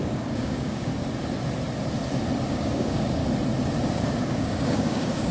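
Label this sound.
ocean waves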